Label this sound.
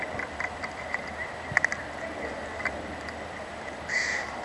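Steller's jay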